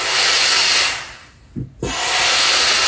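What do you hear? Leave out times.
Hand pump being worked stroke by stroke to inflate an Intex Wave Rider GP500 inflatable jet ski: each stroke is a rush of air.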